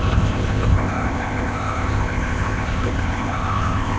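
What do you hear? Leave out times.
Jacbo Woltman 55DR crawler drilling rig driving onto a low-loader trailer: its diesel engine runs steadily under load while a motion alarm gives evenly spaced beeps.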